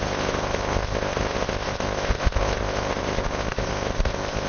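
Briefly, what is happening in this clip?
Steady rushing noise with a constant faint whine, unchanging throughout, picked up on board an electric ducted-fan RC jet in flight: airflow and ducted-fan noise.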